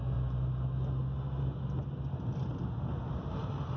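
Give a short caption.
Bus engine running with steady road and tyre noise, heard from inside the cabin while driving on a highway.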